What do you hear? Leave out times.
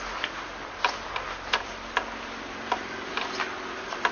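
Several cats chewing food from a shared tray.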